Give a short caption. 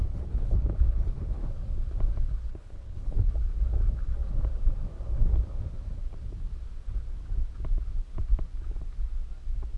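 Mountain bike descending rough dirt singletrack, heard through a muffled GoPro: a steady low rumble of tyres and wind with frequent knocks and rattles as the bike rolls over rocks and ruts.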